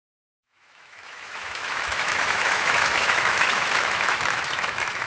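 A concert audience applauding: dense clapping that fades in after a moment of silence, swells and then dies away near the end.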